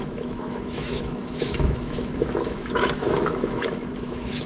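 Sugar syrup boiling and bubbling in a stainless steel pot as it is stirred, with a few scrapes and clinks of the spatula and thermometer against the pot, the clearest about one and a half and three seconds in.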